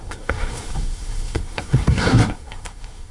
Sound effects > Objects / House appliances
Wooden Drawer 07
wooden, open